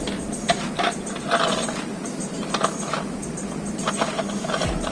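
Clear plastic case of small precision screwdrivers being handled and opened, with the metal tools clicking and rattling inside it: a sharp click at the start, then scattered light clicks.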